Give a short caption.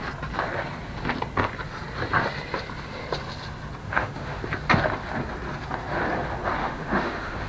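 Handling noise of a roll of carpet being unrolled and laid over two scooter batteries: scattered short knocks, clicks and rustles over a steady low hum.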